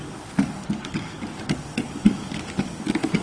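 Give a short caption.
Horse's hooves clopping at a walk on a bridge deck, a steady run of low thuds with sharper clicks among them.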